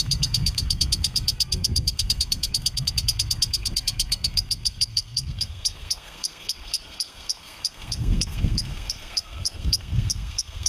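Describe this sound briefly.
Lovebird giving a long, rapid chattering trill (ngekek).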